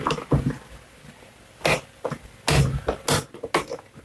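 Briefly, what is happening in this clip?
Plastic housing of a Philips blender base being pressed and fitted back onto the motor unit by hand: irregular knocks, taps and sharper clicks of plastic on plastic, with short pauses between.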